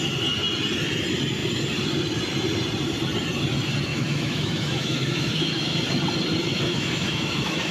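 French fries bubbling and sizzling in a large pot of hot oil, a steady hiss over a continuous low rumble.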